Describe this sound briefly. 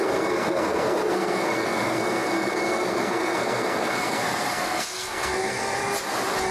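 ETA 0428 900-watt upright vacuum cleaner running steadily, with a constant high whine.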